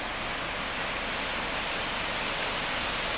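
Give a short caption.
Steady rushing of a waterfall spilling down a rock face, an even hiss with no engine or voice in it.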